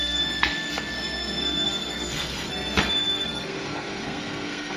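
Induction melting furnace giving a steady high-pitched whine over a low hum, with a few faint knocks; the whine stops suddenly about three and a half seconds in.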